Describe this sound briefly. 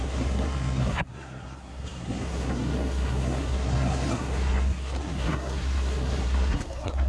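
Mercury outboard motor running steadily, with churning wake water and wind on the microphone.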